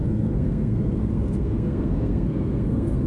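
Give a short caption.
Steady cabin noise of a jet airliner on final approach with its flaps extended: a low, even rumble of engines and airflow, with faint steady engine tones on top.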